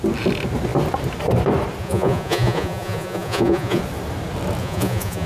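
Scattered soft rustles and light taps of hands wrapping electrical tape around turn-signal wiring inside a scooter's rear turn-signal opening, with a few sharper clicks about one and a half and three and a half seconds in.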